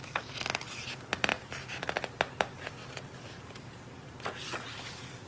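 Paper pages of a hardcover picture book being handled and turned by hand: a run of short crisp rustles and ticks in the first three seconds, then a couple more later on.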